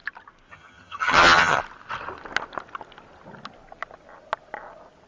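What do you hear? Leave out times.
Rough sea water sloshing and splashing around a camera at the water surface.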